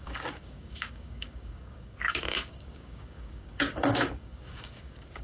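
Pages of a ring-binder planner in plastic sleeves being handled and turned, giving short rustles and crinkles, two louder ones about one and a half and three and a half seconds in, over near silence.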